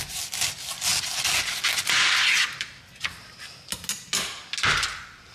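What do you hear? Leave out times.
Large chef's knife sawing through a whole pineapple's tough rind on a plastic cutting board.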